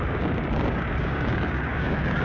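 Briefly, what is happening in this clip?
Utility boat's engine running steadily under way: a low, even drone with a loud rushing noise of wind and water over it.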